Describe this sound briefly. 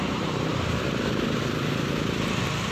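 Diesel tour coaches driving past close by, engine running with road noise.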